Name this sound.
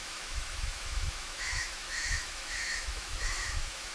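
crow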